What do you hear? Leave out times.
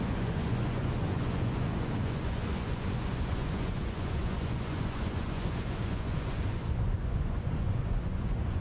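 Floodwater released through two opened dam shutters pouring down the concrete spillway: a loud, steady rush of water.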